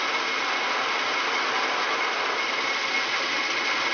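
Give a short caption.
1967 South Bend 13-inch lathe running under power feed while turning down a metal shaft: a steady, noisy machine whine with a couple of fixed high tones over a dense hiss.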